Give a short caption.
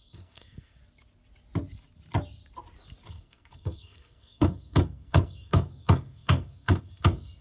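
Wood-on-wood knocks driving a wooden wedge into a split branch. A few scattered knocks come first.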